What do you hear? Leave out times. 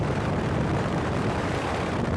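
Wind blasting over the microphone at the open door of a small jump plane, with the engine rumbling underneath.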